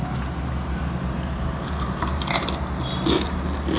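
A person biting into and chewing a crisp nacho chip with guacamole: a few crunches past the middle, over a low steady hum.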